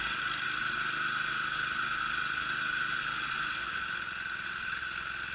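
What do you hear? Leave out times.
Harbor Freight Predator 212 single-cylinder engine, fitted with a Series 30 torque converter, running.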